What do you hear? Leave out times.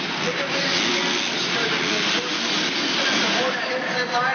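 Motocross bike engines running and revving on an indoor dirt track, blended with echoing arena commentary and crowd noise.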